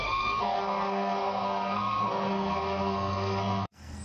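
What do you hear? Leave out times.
Fire engine siren sweeping rapidly up and down in pitch.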